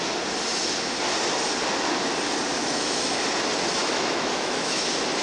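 New York City subway train running along the far track, a steady, loud rumble of its wheels on the rails.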